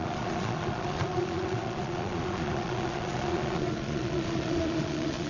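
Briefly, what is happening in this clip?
Self-propelled Claas forage harvester chopping maize at work: a steady whine over the machine's running and chopping noise.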